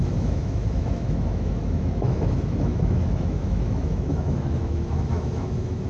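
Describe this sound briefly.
Train running along the track, heard from inside a moving carriage: a steady, loud rumble of wheels on the rails.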